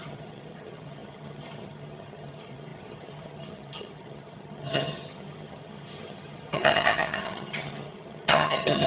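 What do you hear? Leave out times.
Stainless steel colanders and pots knocking and clinking at irregular intervals as tomatoes are handled, a few strikes leaving a short metallic ring, with water splashing from tomatoes being washed in a sink.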